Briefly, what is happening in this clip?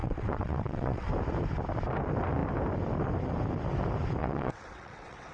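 Diesel engine of a Kenworth W900 heavy rotator tow truck running.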